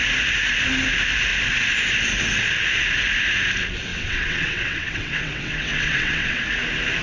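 Snowmobile engine running at speed under a steady rush of wind and track hiss, easing off a little around the middle and picking up again.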